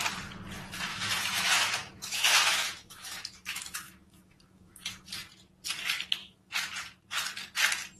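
Parchment paper rustling and crinkling as it is laid over raw hamburger patties and smoothed down by hand: a few longer rustles at first, then a quick run of short crinkles.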